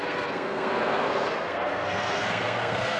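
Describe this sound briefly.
V-22 Osprey tiltrotor's twin turboshaft engines and proprotors running loudly during its crash, the pitch wavering down and up.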